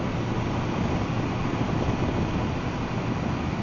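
Steady wind rush and road noise on a camera mounted on a moving motorcycle, with the bike's engine running underneath.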